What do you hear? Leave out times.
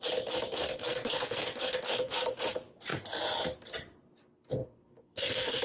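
1953 Smith Corona Super manual typewriter being typed on: quick runs of key and typebar clacks against the platen, broken by a few short pauses.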